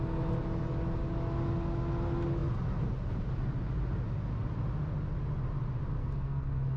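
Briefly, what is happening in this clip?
Car engine and road noise heard from inside the cabin at highway speed: a steady low drone.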